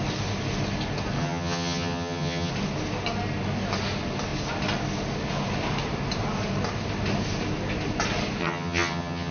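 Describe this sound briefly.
Steady hum and rush of a commercial kitchen's gas burners and extraction.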